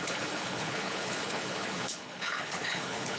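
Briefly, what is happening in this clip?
Mustard and cumin seeds frying in hot oil in a kadai: a steady sizzle with scattered sharp pops as the mustard seeds crackle, the tempering stage of the dish.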